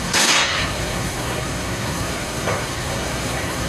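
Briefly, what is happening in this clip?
Steady rushing hiss of a commercial kitchen's gas char grill burners and extraction.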